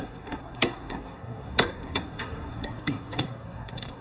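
Metal clicks and knocks of a half-inch drive ratchet and socket extension being fitted into the square drive hole of a mower deck's belt tensioner arm. There are a handful of sharp separate knocks, then a quick run of clicks near the end.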